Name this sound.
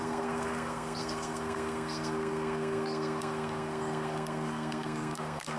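motor hum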